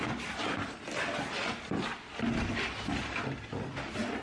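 Rustling and crinkling of parcel packaging being opened up and handled, with a couple of sharper knocks about two seconds in.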